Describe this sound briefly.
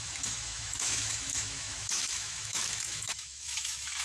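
Machete chopping into rattan stems.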